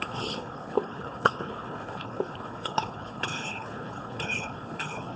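A person chewing a mouthful of soft, creamy egg noodles, with small wet mouth noises and a few light clicks of a metal fork on the plate.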